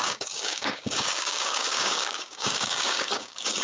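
A craft knife slitting open a thin plastic mailer bag, the bag crinkling and rustling as it is cut and handled in a few uneven stretches with small clicks.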